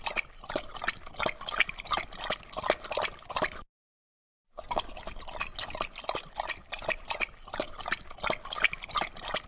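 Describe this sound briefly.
Dogs licking and lapping at ice pops and a cup: a fast, continuous run of wet smacking licks, broken by two short silences.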